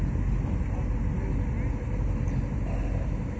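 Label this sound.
vehicle engine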